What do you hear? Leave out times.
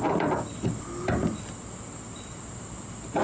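Light metallic clicks and taps of brass service-valve caps being threaded onto a mini split outdoor unit's refrigerant valves and tightened with an adjustable wrench, coming in scattered clusters. A steady high insect trill runs underneath.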